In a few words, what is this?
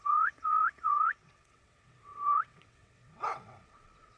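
whistle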